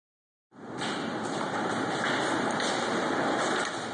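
Large hailstones pelting window glass in a heavy storm: a dense, steady roar with sharp clicks of single stones striking, starting abruptly just under a second in.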